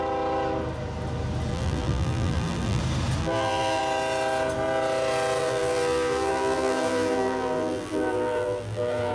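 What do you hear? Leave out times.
Norfolk Southern freight train's locomotive horn sounding for a grade crossing, with diesel engine rumble beneath.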